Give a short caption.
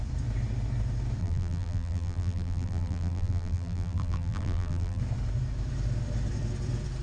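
Fox-body Mustang's 5.0 V8 idling steadily with a deep, even rumble. Its negative battery cable is disconnected, and the alternator alone keeps it running.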